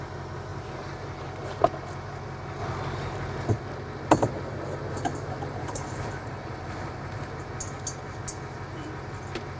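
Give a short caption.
Scattered metal clicks and light clinks of a snap hook and chain being fastened to a stainless steel float ball.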